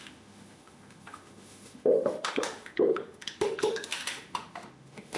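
Whipping cream glugging out of a tipped carton into a plastic mixing bowl: a run of about five loud gulps a little over one and a half seconds in, with light clicks and knocks from handling the carton and bowl around them.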